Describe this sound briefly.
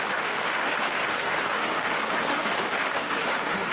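Theatre audience applauding: a steady, dense patter of many hands clapping.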